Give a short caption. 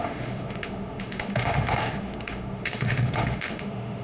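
Hands scooping rice stuffing in a stainless steel bowl and packing it into hollowed-out vegetables.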